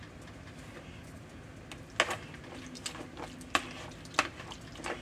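A few sharp, light clacks of a wire potato masher against a plastic mixing bowl while soft boiled yellow squash is mashed, spread over the second half.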